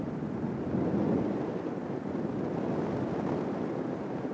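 Wind buffeting the microphone: a steady, gusting rush of noise with no engine note in it, swelling a little about a second in.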